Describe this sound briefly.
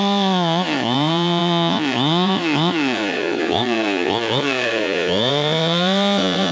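Holzfforma G372XP Pro two-stroke chainsaw cutting a log, its engine pitch dipping repeatedly as the chain bites under load and climbing back to full revs between strokes.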